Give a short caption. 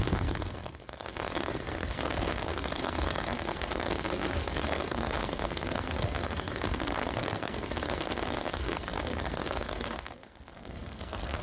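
Steady rain pouring down onto paved streets.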